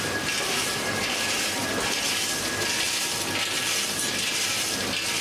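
Multihead weigher packing machine running: a steady mechanical hum and a faint high whine, with repeated rushes of rattling as pieces of fried fish skin tumble through the weigh hoppers.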